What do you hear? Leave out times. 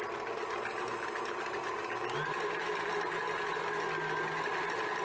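KitchenAid stand mixer whipping egg whites with its wire whip, the motor whining steadily.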